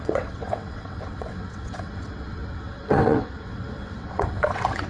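Cooking oil poured into a steel pressure cooker of water and chopped onions, with small soft splashes. About three seconds in there is one loud knock, then a wooden spoon stirring and clunking against the steel pot near the end.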